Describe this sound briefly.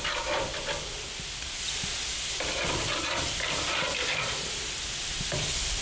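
Marinated pork neck steaks sizzling on the hot grate of a gas grill while they are turned over with metal tongs.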